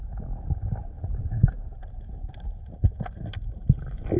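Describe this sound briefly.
Muffled underwater sound picked up by a submerged action camera.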